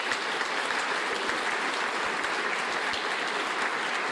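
Large audience applauding: dense, steady clapping from many hands.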